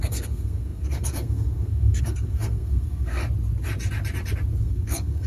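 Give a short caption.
Ink pen scratching across sketchbook paper in many quick, short hatching strokes at irregular spacing, over a faint steady low hum.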